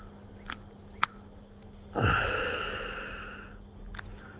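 A person's long sigh, a loud breathy exhale starting a little over one and a half seconds in and fading away over about a second and a half. Two sharp clicks come before it.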